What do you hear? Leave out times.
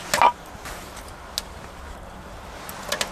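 Irregular clicks, knocks and metallic clinks from a tent-Mark Designs Wood Stove Side View M being tended: its metal door worked and split firewood loaded in, with snaps from the burning wood.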